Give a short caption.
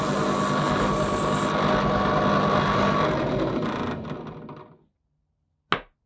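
Bench drill press motor starting and running steadily, spinning a wooden handle while sandpaper is held against it: a steady whine and hum with the hiss of sandpaper on the turning wood.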